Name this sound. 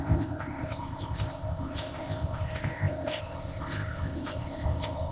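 insect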